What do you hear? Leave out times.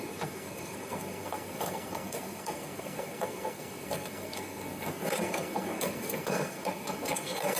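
Irregular small metallic clicks and taps as screws are turned by hand and a steel adapter plate is fitted onto a stainless-steel machine cabinet, over a steady background hum.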